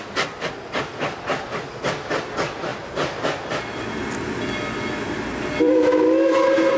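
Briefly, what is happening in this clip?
Narrow-gauge steam locomotive No. 190 working along, its exhaust chuffing in a steady beat. Steam hisses.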